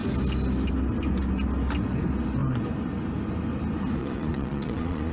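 Car engine and road noise heard from inside the cabin while driving: a steady low rumble, heavier in the first couple of seconds, with a few faint clicks.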